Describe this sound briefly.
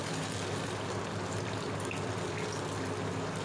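Beaten eggs sizzling in hot oil in an iron pan while a metal spatula stirs them continuously, with a few light scrapes against the pan. A steady low hum runs underneath.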